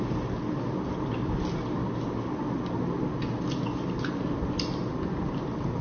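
Eating sounds: scattered small clicks and squishes of food being handled and chewed from a plate, over a steady low hum.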